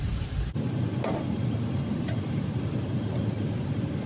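Parts-washer solvent stream running into a carburetor float bowl, a steady splashing hiss, with one sharp metallic clink about a second in.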